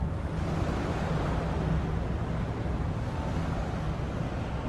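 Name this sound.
waves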